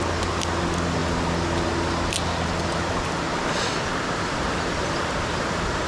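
Steady rush of a small stream, with two sharp metallic clicks, one under half a second in and a louder one about two seconds in, as fishing pliers work a hard-bodied wobbler out of a brown trout's mouth. A low hum fades out about halfway through.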